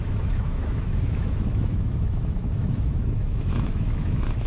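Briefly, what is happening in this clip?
Wind buffeting the microphone of a camera on a moving bicycle: a steady low rumble, with scattered light clicks and rattles from the bike.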